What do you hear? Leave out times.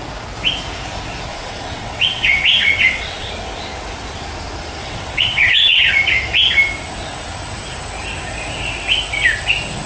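Red-whiskered bulbul singing.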